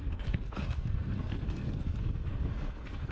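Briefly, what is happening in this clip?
A hybrid bicycle with no suspension rattling and knocking as it rides down a rough trail, many small clattering impacts over a constant low rumble.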